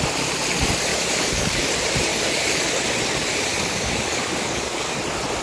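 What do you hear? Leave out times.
Steady rushing wind and wet-road noise from a motorbike moving along a rain-soaked road, with a few short low thumps scattered through it.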